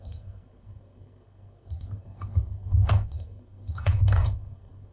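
Irregular clicks of a computer mouse and keyboard, a few scattered ones and then a cluster, the strongest about three and four seconds in.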